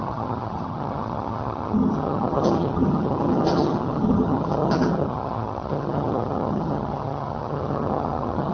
Catonsville, MD, USA - Traffic heard from under bridge
The muffled sounds of cars passing only a few feet above, recorded with a Tascam DR-40.
Ellicott City, MD, USA, 6 November